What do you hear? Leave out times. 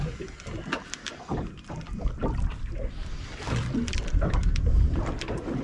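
Water slapping against the hull of a small boat, with wind rumbling on the microphone and scattered light knocks.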